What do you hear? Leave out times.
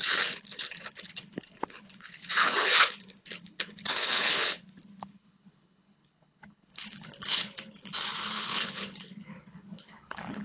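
Shiny foil snack wrappers being torn open and crinkled by hand as wafer sticks are unwrapped.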